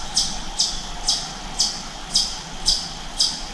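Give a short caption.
A bird calling faintly.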